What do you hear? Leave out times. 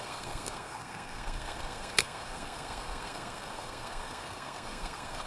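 Steady rush of running water at a small pond's spillway.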